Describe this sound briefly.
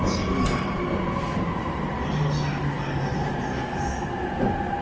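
E231-series electric train's Hitachi IGBT-VVVF inverter whining during braking, its pitch falling steadily as the train slows into a station, over the car's running rumble.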